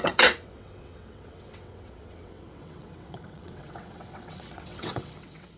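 Stainless steel pot boiling under a glass lid: two sharp clinks of the lid about half a second in, then steady bubbling, with a louder hiss of steam and a knock of the lid as it is lifted about two thirds of the way through.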